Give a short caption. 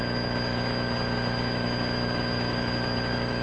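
Single-engine Cessna Skyhawk's piston engine and propeller droning steadily in flight, with a thin steady high whine above it.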